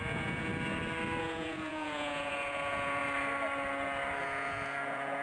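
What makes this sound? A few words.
model airplane engine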